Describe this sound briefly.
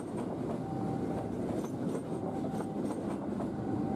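KA Majapahit passenger train's coaches rolling past close by, with steady wheel-on-rail noise and clatter over the rail joints.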